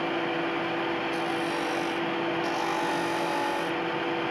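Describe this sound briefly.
Ryobi RBDS4601G belt and disc sander running with a steady hum.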